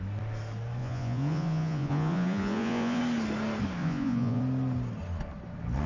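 Off-road 4x4 engine revving hard: its pitch climbs for a couple of seconds, drops, climbs again, then falls away near the end.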